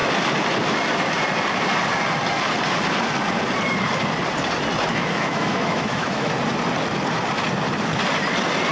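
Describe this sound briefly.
Tunnel boring machine's cutterhead grinding through rock as it breaks through to daylight.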